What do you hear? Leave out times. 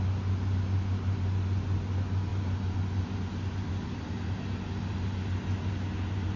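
A steady low mechanical hum that holds at one pitch without change.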